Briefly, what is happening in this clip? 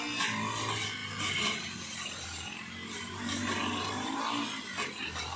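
Petrol brush cutter (string trimmer) engine running steadily, its pitch rising and falling as it is throttled while cutting tall grass, with a few short sharp sounds over it.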